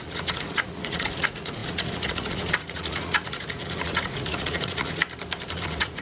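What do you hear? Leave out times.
Continuous typing on a mechanical keyboard with lubed Cherry Silent Black linear switches, a plastic plate and DSA keycaps: quick, irregular, muted key strokes. The switches' scratchy sound is strongly amplified by the sound editing; the switches themselves are almost inaudible.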